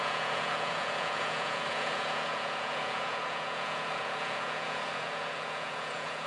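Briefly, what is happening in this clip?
Big Bud 16V-747's Detroit Diesel 16V-92 two-stroke diesel engine working under load, pulling a wide chisel plow.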